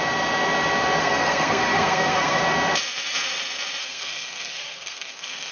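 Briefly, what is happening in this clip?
Electric welding arc crackling and sizzling steadily while a bead is run on a steel tank.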